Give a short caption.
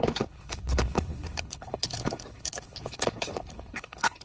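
Metal engine parts of a 1928 Harley-Davidson JH being handled and fitted: a quick run of clinks, scrapes and clatters from the aluminium cases, bolts and small parts, with a few sharp knocks.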